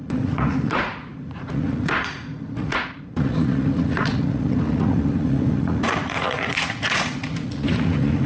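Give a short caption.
Kitchen knife chopping onion and sweet potato on a plastic cutting board.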